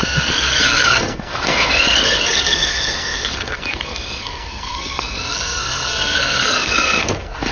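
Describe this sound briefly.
Radio-controlled Hummer H2 model truck's electric motor and gearbox whining, the pitch rising and falling over and over as the truck speeds up and slows. A few sharp knocks come through as it bounces over the ground.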